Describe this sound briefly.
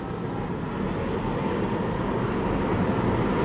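Eurotram low-floor electric tram running close by.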